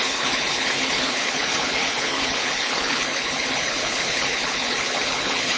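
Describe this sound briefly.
Band sawmill running, its band blade sawing lengthwise through a squared timber.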